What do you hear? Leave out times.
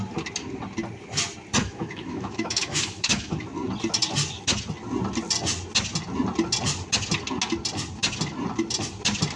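22 hp single-cylinder diesel engine with a heavy flywheel starting and running on a flour mill: a fast rhythm of sharp clicks and knocks over a low, even chuffing beat.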